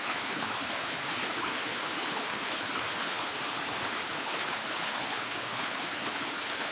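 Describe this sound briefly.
Small creek running over rocks in a shallow riffle and little cascade: a steady rush of water.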